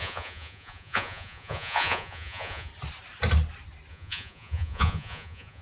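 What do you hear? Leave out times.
Handling noise from a PCP air rifle being set on a shooting rest and readied: scattered short clicks and knocks.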